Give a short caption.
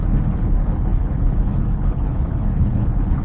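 Cabin noise inside a 2023 Bentley Flying Spur Speed cruising on a freeway: a steady low rumble of tyres and its twin-turbocharged W12, well muted by the insulation. A few brief low thumps stand out.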